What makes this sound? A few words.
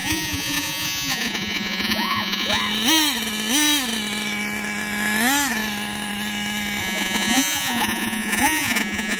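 RC car engine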